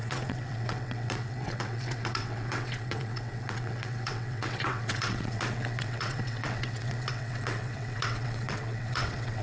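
Long brewing spoon clicking and tapping irregularly against the side of a stainless steel brew kettle as the wort is stirred and a thick jalapeño-honey mixture is poured in, over a steady low hum.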